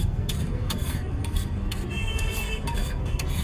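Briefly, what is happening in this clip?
Steel spatula scraping and stirring a hot chaat mixture on a flat steel griddle in rapid repeated strokes, with the food sizzling.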